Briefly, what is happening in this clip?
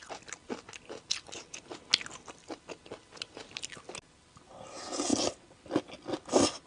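Crunching and chewing of spicy pickled napa cabbage: many small crisp crunches in quick succession.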